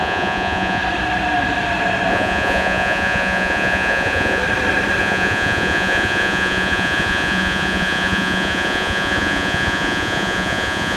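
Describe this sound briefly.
Taipei Metro C371 train pulling into an underground station and slowing to a stop, with a running rumble.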